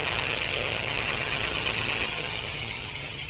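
A tractor's diesel engine idling, a steady low rumble that grows a little fainter toward the end.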